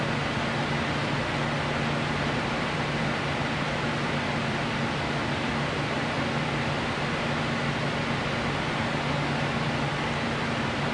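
Steady hiss with a low hum underneath; no distinct events.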